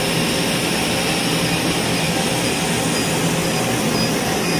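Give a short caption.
Cynosure Elite laser hair-removal machine running during treatment: a steady rushing noise with a low hum under it.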